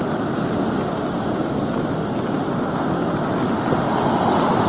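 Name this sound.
ocean waves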